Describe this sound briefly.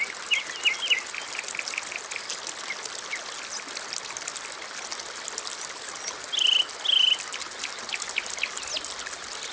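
Steady rush of a waterfall with songbirds calling over it; the bird notes are the loudest sounds.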